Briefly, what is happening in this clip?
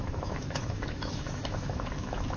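Food bubbling and sizzling in pots on the stove: a steady faint hiss dotted with many small pops, with soft wet sounds of thick yogurt marinade being scraped by hand from a kadai into the pot.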